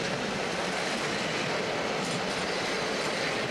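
Vintage passenger carriages rolling past close by: a steady, loud rumble and rattle of steel wheels and bogies running on the rails.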